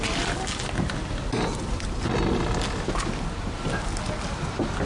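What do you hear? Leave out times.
Outdoor market background: indistinct voices, footsteps on gravel, and scattered clicks and knocks from handling things.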